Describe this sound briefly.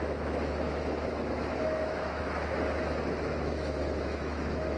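Loaded open freight wagons rolling away along the track: a steady rumble of wheels on the rails.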